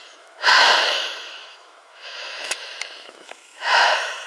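A hiker breathing hard close to the microphone on an uphill climb: two loud breaths about three seconds apart, with a quieter breath between them. A couple of faint clicks come near the middle.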